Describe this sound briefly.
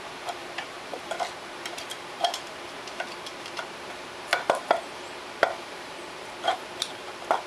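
Steel screwdrivers clicking and scraping against the ring gear and metal case of an ATV rear differential as the ring gear is pried up.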